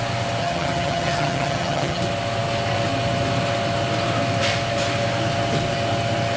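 A steady mechanical hum: a low drone with a thin, unchanging higher tone over it, and a couple of faint clicks.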